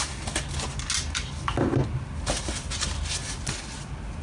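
Scattered small clicks and rustles of handling as a small metal pin is taken out of its packaging. The loudest is a sharp rustle right at the start.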